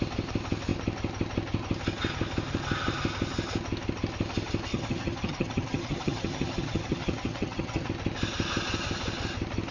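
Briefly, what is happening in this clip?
Wood lathe running with a steady, fast rhythmic pulse and low hum, while a hand-held gouge cuts the spinning wooden vase blank. The scraping of the cut comes and goes in passes.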